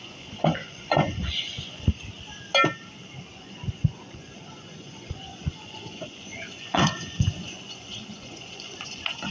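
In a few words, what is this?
spoon stirring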